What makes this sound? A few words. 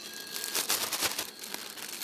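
plastic bag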